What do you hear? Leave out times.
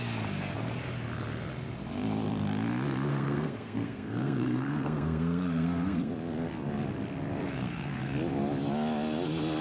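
Dirt bike engines revving up and down as riders go by on the track, one after another. The pitch climbs and drops over and over.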